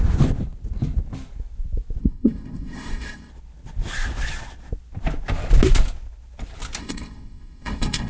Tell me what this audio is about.
Push-up blinds on a window being open and shut, occasionally rattling against the frame
blind, blinds, rattle, window, pane, open, clatter